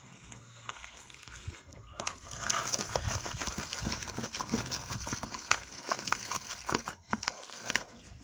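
Wooden spoon scraping and knocking against a plastic bowl while beating margarine and sugar into a creamy paste. Quieter at first, then a quick, continuous run of scrapes from about one and a half seconds in.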